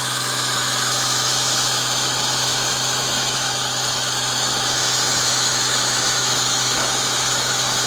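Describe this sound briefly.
Fiat 980DT tractor's diesel engine running loud and steady at constant revs, working under load as it hauls a 10-ton digger uphill.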